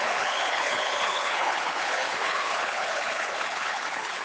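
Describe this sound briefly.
Studio audience applauding steadily, with a few faint cheering voices.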